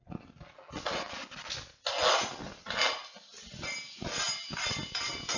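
Thinly sliced courgettes frying in olive oil in a pan, sizzling in uneven surges as slices are tipped in and moved about, with clinks and scrapes of a utensil against the pan.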